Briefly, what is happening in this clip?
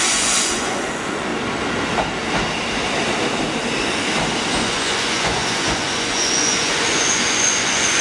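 A Kotoden green-and-white Nagao Line electric train pulls into the platform. Its wheels rumble.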